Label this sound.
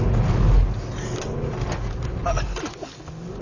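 car engine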